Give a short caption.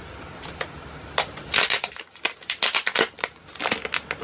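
Photocard packaging being handled and opened by hand: crinkling and crackling that begins with a few single clicks.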